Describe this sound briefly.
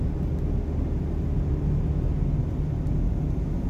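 Car driving on an asphalt road, heard from inside the cabin: a steady low rumble of engine and tyre noise.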